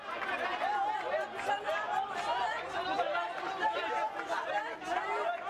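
A street crowd with many voices talking and shouting at once, overlapping so that no single speaker stands out.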